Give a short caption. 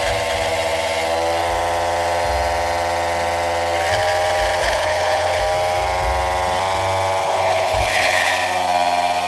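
Bosch PST 50 A jigsaw running steadily, mounted blade-up under a plywood table, cutting a wooden board. Its motor pitch dips slightly now and then as the blade takes the load of the cut.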